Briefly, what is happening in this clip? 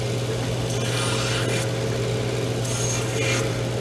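Disc sander running while small metal tabs are pressed against the abrasive disc to deburr them, in about three short grinding passes.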